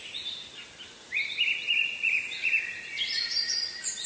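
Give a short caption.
Songbirds singing.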